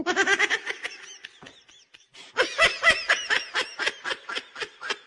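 A person laughing hard in quick ha-ha pulses: a short burst at the start, then a longer run from about two and a half seconds in.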